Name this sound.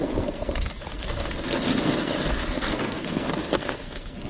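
snowboard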